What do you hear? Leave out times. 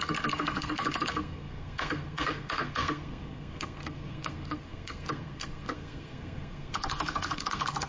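Akko Horizon 3087 tenkeyless mechanical keyboard with clicky Akko Blue switches and PBT double-shot Cherry-profile keycaps being typed on. Runs of fast, dense typing alternate with spells of slower, separate keystrokes, each a sharp click.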